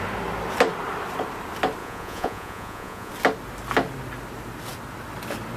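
A handful of sharp, irregular snaps and clicks as a hand tool works through the root ball of a persimmon bonsai, cleaning out and breaking the roots.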